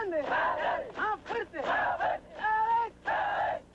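A unit of soldiers chanting a military running cadence in unison as they run in formation: loud shouted phrases in a steady rhythm, with the words "every time... now, now, now... stronger, stronger".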